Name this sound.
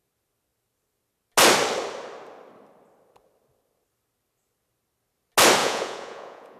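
rifle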